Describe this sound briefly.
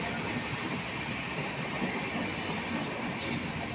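A passenger train's coaches rolling past at speed, with a steady noise of steel wheels running on the rails.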